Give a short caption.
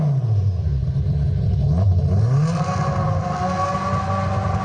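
A car engine revving up and down over and over.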